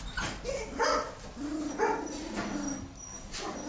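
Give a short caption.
Newborn Goldendoodle puppies in a litter whimpering and squeaking. Short high cries come in clusters several times, with quieter stretches between.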